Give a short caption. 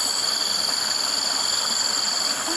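Steady chorus of insects in a rice field: several high, even trilling tones sounding together over a soft background hiss.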